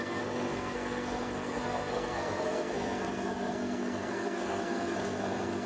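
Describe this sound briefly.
Ford Pinto 2.1-litre single-overhead-cam four-cylinder engine with twin Weber carburettors running on an engine dyno, first holding a steady speed.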